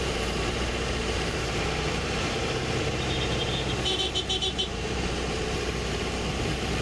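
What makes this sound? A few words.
bus engine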